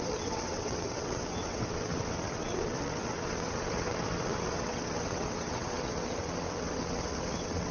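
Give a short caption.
Summer insects buzzing in one high, steady, unbroken drone, over a low hum, with a few faint short chirps.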